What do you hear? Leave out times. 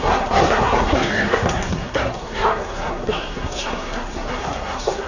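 Several dogs playing rough together: irregular scuffling and clicking with short dog noises mixed in.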